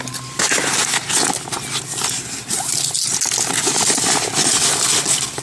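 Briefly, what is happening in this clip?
Hands rummaging in a Maxpedition Jumbo VersaPack fabric shoulder bag: the fabric rustles and small contents click and knock, in fits and starts.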